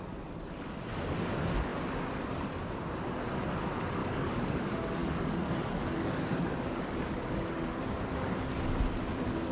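Sea waves surging and breaking over shore rocks, growing louder about half a second in, with some wind noise.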